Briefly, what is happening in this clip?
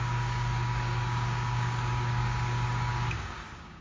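Electric fan motor finishing its startup.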